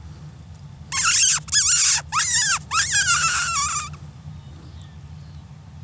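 A predator call used to stop an approaching coyote: loud, high, wavering animal-like cries in four bursts over about three seconds.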